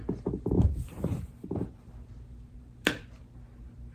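A quiet room with faint traces of a voice, then a single sharp click about three seconds in.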